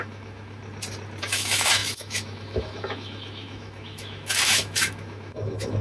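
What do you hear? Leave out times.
Small metal hinges pushed into a block of polystyrene foam.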